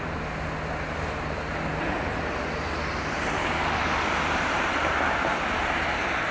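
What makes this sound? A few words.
vehicle noise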